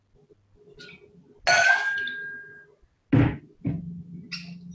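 Cocktail bar tools handled while building a drink: a steel jigger clinks against the metal shaker tin with a short ringing tone, then a dull thump about a second and a half later and a lighter clink near the end.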